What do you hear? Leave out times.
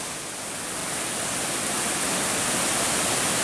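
Steady rush of a waterfall and river rapids swollen and muddy after heavy rain.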